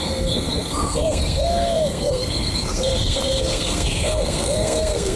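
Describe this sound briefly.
A bird cooing.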